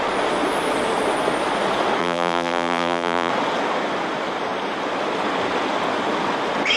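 Steady rushing of a stream's flowing water, an even noise without breaks.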